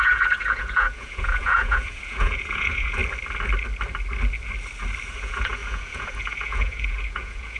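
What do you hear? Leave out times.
Water rushing and splashing along the hull of an RS600 sailing dinghy under way, with wind buffeting the microphone as a constant low rumble.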